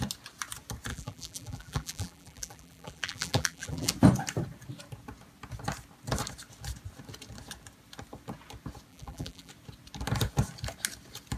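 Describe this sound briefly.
A small sheet of origami paper being folded and creased by hand on a wooden tabletop: irregular crinkling and rustling of the paper, with scattered light clicks and taps as fingers press the folds flat.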